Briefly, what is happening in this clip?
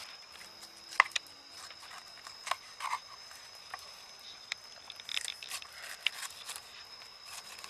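A knife cutting the rind off a pineapple on a wooden cutting board: irregular crunching cuts and sharp knocks of the blade against the board.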